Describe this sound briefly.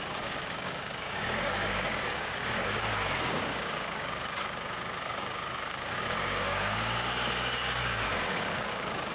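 Jeep Wrangler Rubicon engine revving in repeated short surges, about eight in all, as it crawls over ice and rocks, with a steady crunching and rushing of tyres on ice and stones underneath.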